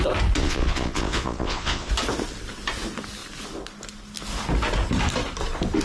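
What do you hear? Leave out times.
A Dalmatian breathing close to the camera on its back as it moves around.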